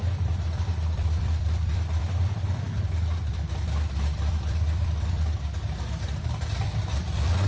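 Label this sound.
car engine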